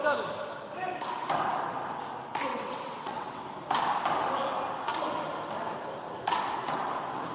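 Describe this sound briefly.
Repeated sharp smacks of a small rubber handball struck by hand and hitting the wall and floor during a doubles rally, with voices talking underneath, in an echoing hall.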